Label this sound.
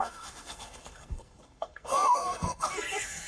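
laughter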